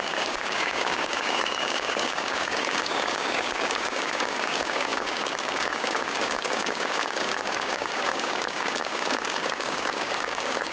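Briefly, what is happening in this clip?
Concert hall audience applauding, a dense steady patter of many hands clapping.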